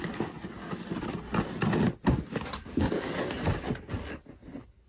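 Packaging being opened by hand: rustling and crinkling with a string of sharp clicks and knocks, the loudest a little over two seconds in, dying down near the end.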